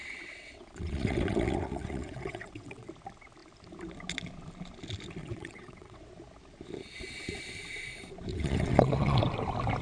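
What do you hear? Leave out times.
Scuba diver breathing through a regulator underwater.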